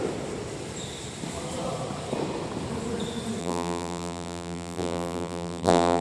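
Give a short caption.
Tennis played on an indoor hard court: racket strikes and ball bounces that echo in the hall.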